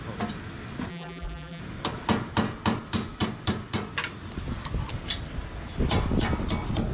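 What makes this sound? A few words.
hammer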